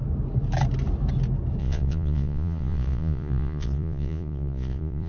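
Steady road and engine rumble inside a moving car's cabin. Over it come scattered sharp crunches and clicks of ice tipped from a cup and chewed.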